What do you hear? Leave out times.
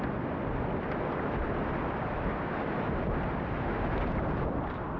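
Rushing whitewater around a kayak running river rapids.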